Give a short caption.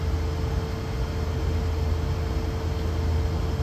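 Bus driving at about 20 km/h, heard from inside the cabin: a steady low rumble with a thin steady hum above it.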